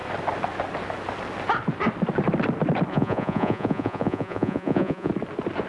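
Horse galloping, a rapid clatter of hoofbeats on a dirt street.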